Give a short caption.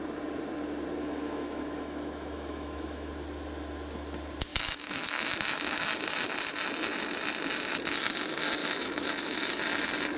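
MIG welder arc crackling steadily as a bead is laid on the sheet-steel tractor nose cone, over a steady hum.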